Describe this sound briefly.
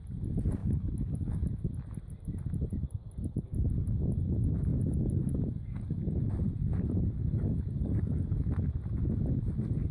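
Wind buffeting the microphone, a low rumbling noise that rises and falls in gusts, with footsteps on a dirt track.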